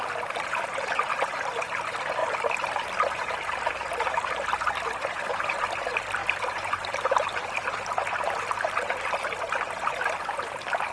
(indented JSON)
{
  "title": "Campo de Geres, Portugal - Stream - Stream - Campo Geres",
  "date": "2018-09-03 11:15:00",
  "description": "Small stream running, recorded with a SD mixpre6 and 2 Primo 172 omni mics in AB stereo configuration.",
  "latitude": "41.75",
  "longitude": "-8.20",
  "altitude": "617",
  "timezone": "GMT+1"
}